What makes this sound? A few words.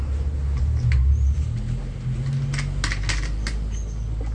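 table fan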